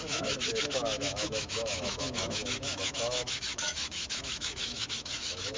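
Cloth or pad rubbed rapidly back and forth by hand over a metal surface to polish it: a steady rasping at about eight strokes a second, starting abruptly.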